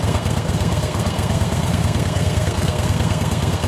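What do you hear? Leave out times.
Motorcycle engine idling steadily with a fast, even beat.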